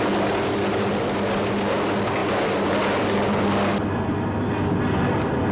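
Steady roar of steel melt shop machinery with a low electrical hum under it. The sound changes abruptly about four seconds in, becoming duller.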